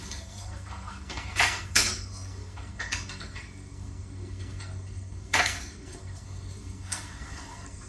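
Scattered metal clinks and knocks as a saw and the metal mounting fittings of a saw stand are handled and fitted together. There are a handful of sharp clanks spread a few seconds apart, over a steady low hum.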